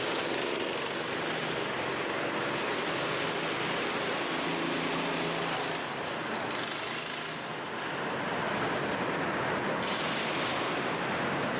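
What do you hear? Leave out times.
Small go-kart engines running hard as karts lap the track.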